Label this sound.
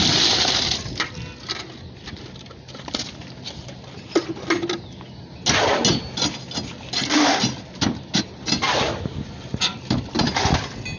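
concrete pouring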